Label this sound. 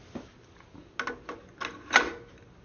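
cassette deck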